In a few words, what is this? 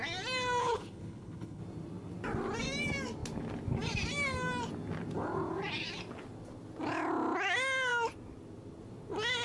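cat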